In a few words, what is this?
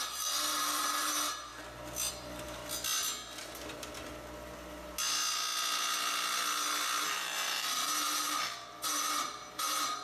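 tile saw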